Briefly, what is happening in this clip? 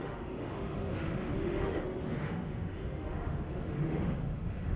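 Jet airliner engines at take-off power as the aircraft climbs out past, with a steady loud rumble. A high whine slowly falls in pitch over most of the stretch, and an uneven pulsing crackle runs through the noise.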